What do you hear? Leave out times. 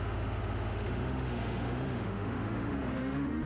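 Two dirt bikes drag racing at full throttle: a 2001 Honda CR250's two-stroke single close up and a 2016 KTM 350's four-stroke engine alongside.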